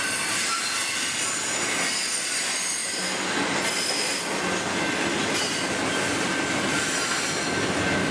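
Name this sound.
freight train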